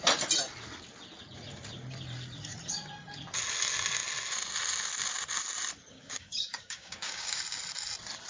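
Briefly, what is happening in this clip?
Electric arc welding on a steel box-section frame.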